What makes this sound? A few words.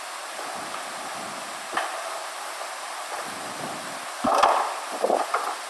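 knocks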